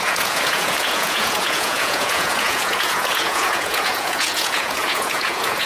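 An audience of schoolchildren applauding, many hands clapping together in a steady, dense patter.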